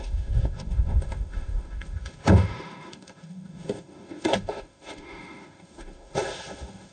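Opel Astra J side indicator lamp being levered out of the front wing with a plastic trim tool: scraping and plastic clicks, with one sharp snap about two seconds in as the lamp's retaining clip is worked loose, then a few smaller clicks as it comes free.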